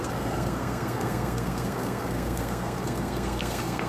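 Butter melting in a saucepan, sizzling faintly with a few scattered soft pops and crackles over a low steady hum.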